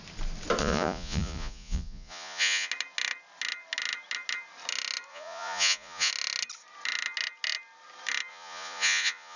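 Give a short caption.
Rapid metal-on-metal tapping and clicking of a sharpened screwdriver tip worked against a BMW E30's front wheel hub, prying at the dust cap and the axle nut's locking tab; it sounds like a tiny jackhammer. The tapping stops and restarts a few times.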